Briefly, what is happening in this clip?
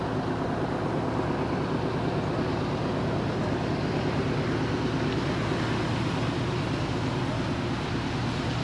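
Distant diesel freight train approaching: a steady low rumble that builds slightly.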